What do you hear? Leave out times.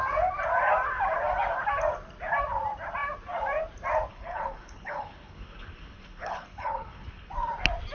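A pack of rabbit hounds baying and yelping while running a rabbit's trail.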